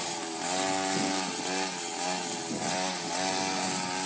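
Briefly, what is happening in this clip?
Small-engine string trimmer (weed eater) running continuously, its engine pitch dipping and recovering several times.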